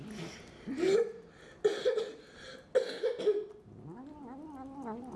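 Domestic cat making short throaty vocal sounds while eating wet food: three or four brief bursts, then a longer wavering murmur from about three and a half seconds in.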